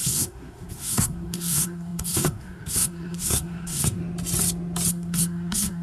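A piece of charcoal rubbed across paper laid over a cardboard collagraph block: quick back-and-forth scratchy strokes, about two to three a second, as the raised shapes of the block come through as a texture rubbing.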